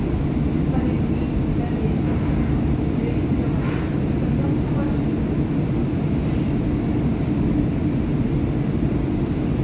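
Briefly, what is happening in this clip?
Interior running noise of a Korail Seoul Line 3 electric subway train, set 395, at a steady speed: a constant rumble of wheels on rails with a steady low hum.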